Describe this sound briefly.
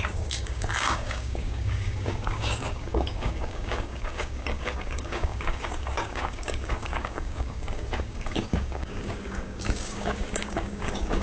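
Close-miked eating sounds: chewing and biting mouthfuls of rice with chicken liver and egg curry eaten by hand, with crisp crunchy bites of raw salad vegetables such as cucumber and green chilli.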